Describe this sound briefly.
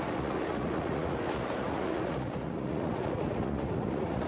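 Steam-hauled passenger train running along the line, heard from an open coach window: a loud, steady rush of running noise with wind buffeting the microphone.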